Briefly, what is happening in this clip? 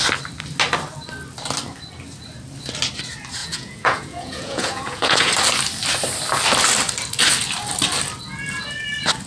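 Footsteps crunching and scuffing over broken plaster and rubble: irregular crunches, some louder than others.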